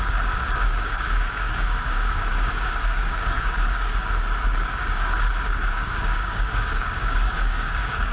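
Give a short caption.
Motorcycle cruising at steady highway speed, heard from a camera mounted on the bike: a loud, constant rush of wind and road noise over the low rumble of the engine.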